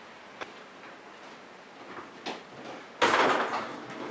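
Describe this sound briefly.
Piper Super Cub's lower engine cowling being worked loose and pulled off by hand.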